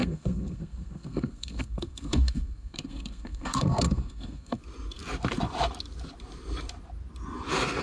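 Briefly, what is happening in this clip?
Hands handling car wiring and its plastic loom tubing.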